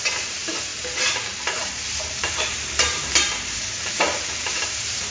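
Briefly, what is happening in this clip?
Steel ladle stirring and scraping soaked poha (flattened rice) with fried onion, potato and peas around a nonstick frying pan, with irregular knocks of the ladle on the pan over a light sizzle.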